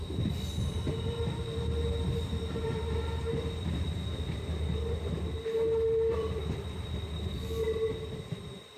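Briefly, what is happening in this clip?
Express train running on jointed track, heard from an open coach window: a steady low rumble with knocks from the wheels over rail joints and a thin, steady squeal of wheel flanges against the rail.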